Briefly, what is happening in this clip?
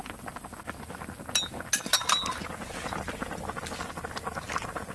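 A pot of turtle and pork-rib soup boiling over a wood fire, with steady bubbling throughout.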